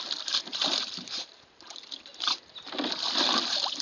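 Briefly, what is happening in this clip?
German Shepherd puppy splashing and sloshing water in a plastic kiddie pool, in irregular bursts.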